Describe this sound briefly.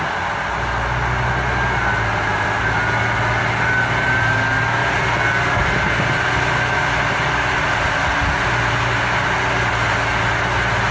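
Diesel engine of a tracked timber harvester running steadily while its boom and processing head handle logs.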